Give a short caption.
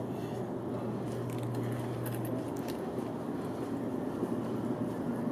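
Steady cabin noise inside a Taiwan High Speed Rail car.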